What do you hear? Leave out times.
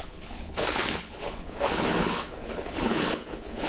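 Close-miked crunching of packed freezer frost being bitten and chewed.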